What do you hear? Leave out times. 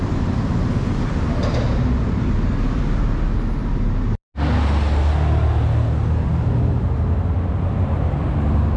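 Steady road traffic noise from cars and buses passing along a busy street, with a low engine rumble underneath.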